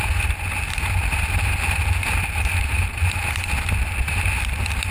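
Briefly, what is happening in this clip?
Steady wind rush buffeting the microphone of a camera mounted on a moving motorcycle, over the low rumble of the bike riding at road speed.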